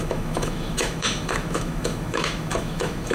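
Wooden sliding-bar puzzle box being handled: fingers turn the box and push at its wooden bars, giving faint, irregular wooden clicks and taps.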